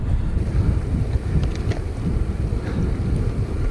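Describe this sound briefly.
Wind buffeting the microphone of a camera riding on a moving road bike: a steady low rumble.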